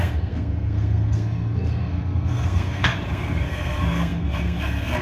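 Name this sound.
scissors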